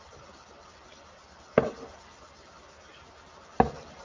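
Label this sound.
knock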